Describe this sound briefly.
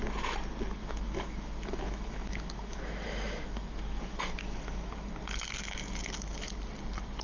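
Close-miked eating: chewing, broken by a few loud crunching bites into the breaded crust of a crispy fried chicken drumstick.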